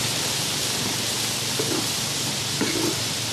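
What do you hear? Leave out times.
Grasshoppers frying in a wok over a wood fire with a steady hiss, and a wooden spatula scraping and stirring them a few times.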